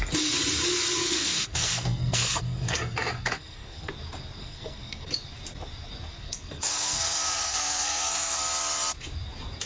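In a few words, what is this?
mist sprayer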